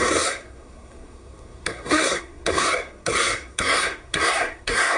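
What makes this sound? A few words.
hand file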